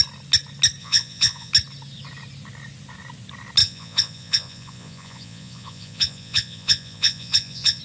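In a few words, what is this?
animal call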